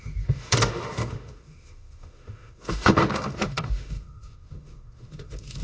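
Hand-work knocks, clunks and rattles as a fitting is worked into place, in two louder clusters about a second in and about three seconds in, with lighter scattered clicks between.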